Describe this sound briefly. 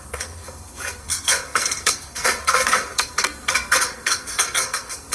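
Chickens pecking at and around the camera: irregular rapid taps and clicks in clusters, over a steady low hum.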